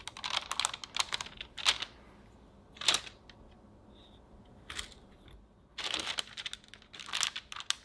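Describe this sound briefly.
Metal cookie stamp with a wooden handle being pressed and wiggled into rolled cookie dough on parchment paper.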